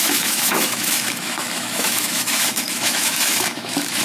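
Paper gift bag and tissue paper crinkling and rustling in irregular crackles as a small dog roots inside it with its head and pulls at the gift.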